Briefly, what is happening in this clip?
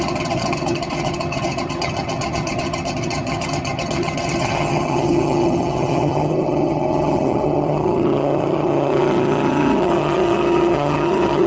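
Ford 347 stroker small-block V8 running on a dyno, heard from its exhaust pipes: it holds a steady speed.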